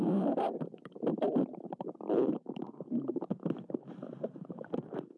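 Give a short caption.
Stomach and intestines gurgling and rumbling in loud, irregular bursts with many short crackles, as swallowed air and food churn through the gut.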